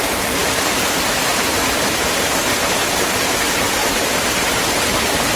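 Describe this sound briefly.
Mountain valley stream rushing steadily, an even, unbroken hiss of flowing water.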